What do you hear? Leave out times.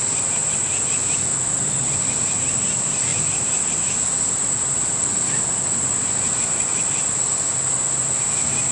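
Insects calling in a steady high drone.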